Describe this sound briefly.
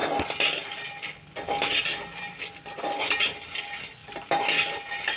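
Steel ladle stirring and scraping makhana (fox nuts) around an aluminium pot as they fry in a little ghee.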